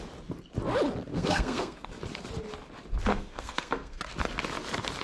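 Backpack zipper pulled in several short runs, with the bag's fabric rustling and a single knock just after the start.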